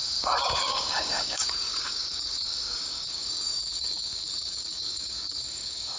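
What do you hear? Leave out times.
Steady evening insect chorus, shrill and even in several high-pitched bands.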